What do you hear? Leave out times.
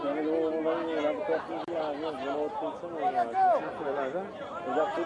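People talking in indistinct, overlapping conversation.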